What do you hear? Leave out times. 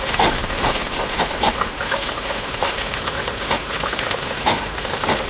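A hedgehog crunching dry food pellets: sharp, irregular clicks coming in clusters over a steady trickle of water.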